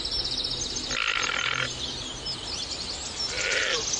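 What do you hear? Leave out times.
Llama giving three short nasal calls.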